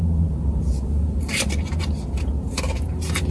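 Plastic fork clicking and scraping in a black plastic takeout tray as hash browns are scooped, a run of small sharp clicks starting about one and a half seconds in, over a steady low car rumble.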